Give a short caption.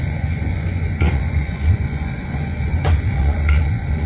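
Roti dough being worked by hand on a kitchen counter.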